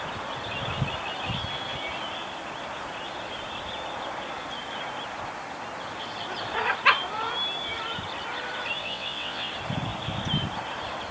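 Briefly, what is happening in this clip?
Dawn chorus of many birds chirping and trilling.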